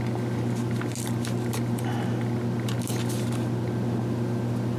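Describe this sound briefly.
Paper word stickers being peeled off their backing sheet and the sheet handled: scattered small clicks and crinkles, over a steady low hum.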